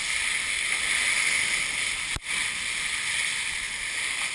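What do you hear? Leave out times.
Surfer paddling a surfboard by hand.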